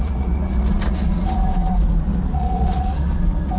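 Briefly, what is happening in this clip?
Solaris Urbino 12 city bus driving, its engine and drivetrain running with a steady rumble and slowly rising and falling whine.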